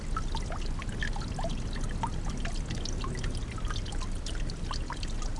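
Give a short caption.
Steady trickling of running water, with many small drips and splashes.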